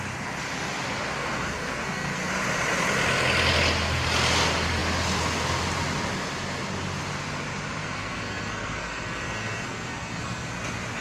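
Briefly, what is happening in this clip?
Light trucks and motorbikes passing one after another on a road, engines humming and tyres hissing.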